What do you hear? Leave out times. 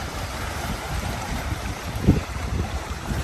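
Wind noise on the microphone over a steady wash of sea water at the shore.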